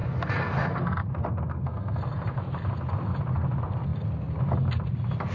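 ESA's sonification of Earth's magnetic field during the Laschamp excursion, built from recordings of creaking wood and falling rocks. A deep, steady rumble runs throughout, with bursts of crackling noise laid over it, one at the start and another near the end.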